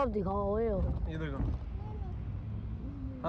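A voice calling out loudly twice, once at the start and again near the end, each for under a second, over the steady low rumble of a car driving, heard from inside the cabin.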